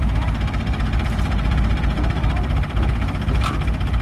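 Farm machinery's diesel engine running steadily with a low rumble, with a single sharp click about three and a half seconds in.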